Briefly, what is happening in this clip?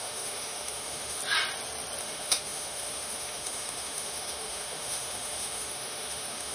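Shower spray running steadily.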